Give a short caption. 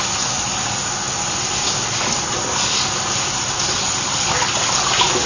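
Kitchen tap running into a steel sink while raw chicken pieces are washed by hand under the stream, with scattered light knocks and splashes.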